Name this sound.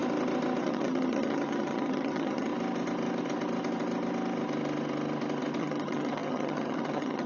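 motorcycle engine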